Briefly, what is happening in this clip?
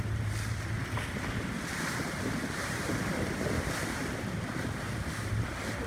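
Wind buffeting the microphone over water washing around a fishing boat at sea, with a low hum from the boat's engine.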